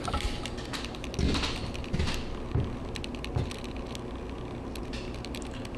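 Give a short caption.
Small metallic clicks as a chainmail ring with its wedge rivet is fiddled into place over a hole in a metal plate.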